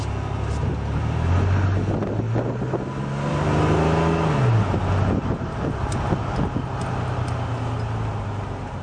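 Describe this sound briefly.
1999 GMC Sierra's 4.3L Vortec V6 running through a Gibson cat-back exhaust, heard from inside the cab during slow neighborhood driving, with road and wind noise.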